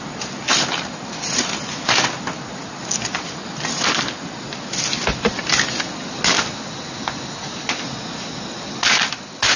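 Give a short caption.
Irregular sharp cracks and knocks of bamboo being split and worked by hand.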